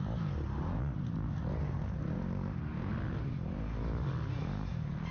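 Dirt bike engines revving hard as riders pass on the trail, the pitch rising and falling again and again as they work the throttle.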